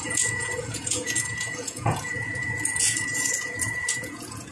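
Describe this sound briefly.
Dumplings sizzling and crackling in a little oil in a nonstick frying pan.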